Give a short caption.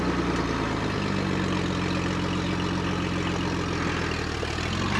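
A lifted 2003 Jeep TJ's engine working it up a rocky ledge, the revs rising and falling again and again.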